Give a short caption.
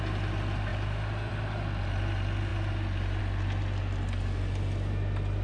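Tracked loader's engine running steadily while it works a pile of asphalt millings.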